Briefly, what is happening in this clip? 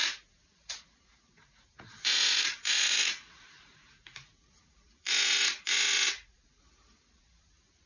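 Siemens Rialto telephone.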